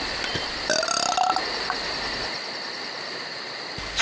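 A man burps once, about a second in, a short pitched belch lasting about half a second, after drinking water. Faint crickets chirp in the background.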